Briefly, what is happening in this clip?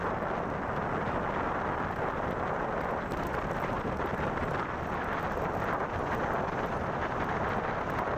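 Steady wind rush buffeting the microphone of a camera held up by a rider on a moving motorcycle, blended with the motorcycle's riding noise.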